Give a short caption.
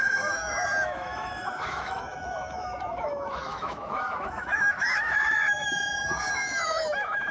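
A flock of chickens and roosters clucking and crowing all at once, many calls overlapping.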